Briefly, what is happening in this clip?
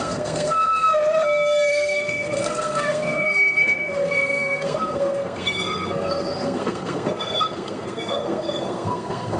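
Vintage electric tram running on street track. Its wheels click and knock over rail joints and points.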